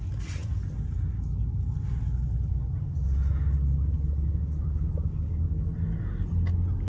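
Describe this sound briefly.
Low road and tyre rumble heard from inside the cabin of a Mercedes S-Class as it drives itself and gathers speed.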